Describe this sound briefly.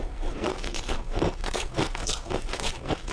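Ice coated in matcha powder being bitten and chewed: a dense, continuous run of sharp cracks and crunches.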